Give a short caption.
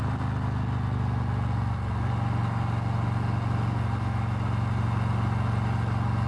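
Harley-Davidson Street Glide Special's V-twin engine running steadily at cruising speed, heard from the bike itself, with road and wind noise; the engine note shifts slightly a couple of times.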